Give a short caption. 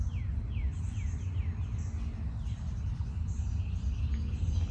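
Outdoor background of birds chirping, many short falling chirps throughout, over a steady low rumble.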